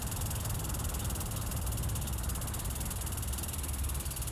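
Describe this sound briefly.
Nature ambience of birds chirping over a steady low rumble and a steady high hiss.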